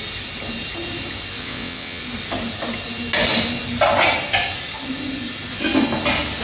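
Cookware being handled on a gas stove: a faint steady hum, then one sharp metallic clink about halfway through and a few lighter clatters of pot and utensils near the end.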